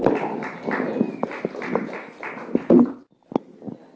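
Handheld microphone being handled as it changes hands: two sharp clicks right at the start, then rustling and shuffling over room noise, with a couple of faint clicks near the end.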